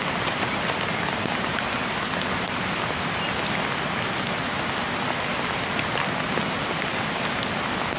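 Steady rain falling, an even hiss with scattered sharper drop ticks, a few of them louder at about 1.5 and 2.5 seconds in and near the end.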